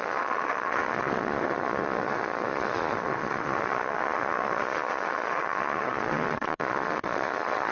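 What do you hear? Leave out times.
Wind rushing over a helmet-mounted camera's microphone while skiing fast downhill, mixed with the hiss of skis on groomed snow.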